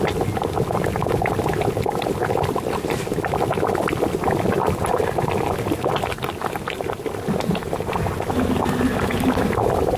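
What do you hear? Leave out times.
Goat head gravy bubbling at a rolling boil in a large two-handled metal pan, a steady crackle of popping bubbles. A ladle stirs it.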